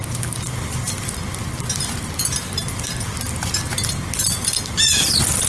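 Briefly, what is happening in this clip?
House sparrows pecking at birdseed on pavement: a busy stream of small sharp clicks, with short high chirps.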